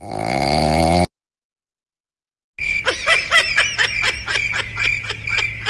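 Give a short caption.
A sleeping grey cat snoring: a faint breath.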